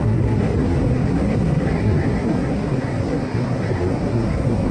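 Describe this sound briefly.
Ocean surf breaking and washing up a sandy beach, a steady rushing sound.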